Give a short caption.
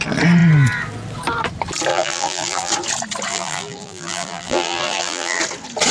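Steel utensils clinking and scraping against each other as they are scrubbed by hand, with water poured and splashing as they are rinsed.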